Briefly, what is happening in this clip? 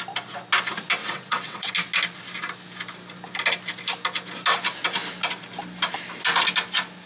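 Light metallic clicks and taps as brass offset spacers are threaded by hand onto the steel bed studs of a Roland SRM-20 desktop milling machine. The clicks are irregular and come in small clusters.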